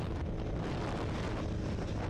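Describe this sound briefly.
Motorcycle engine running under way, its note climbing and dropping several times with throttle and gear changes. Wind rushes over the microphone in a few short gusts.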